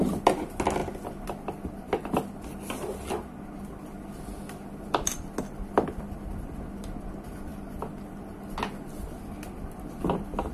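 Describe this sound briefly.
Scattered small clicks and taps of metal reel parts and small tools being handled during reassembly of a spinning reel's body, irregularly spaced.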